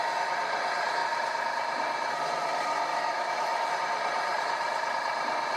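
Simulated diesel engine sound from a 1/14 scale RC Komatsu D65PX bulldozer's sound module, idling steadily after start-up.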